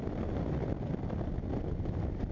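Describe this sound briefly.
Sports car's engine running hard at high revs under throttle, heard from inside the cabin, mixed with steady wind and road noise buffeting the camera microphone.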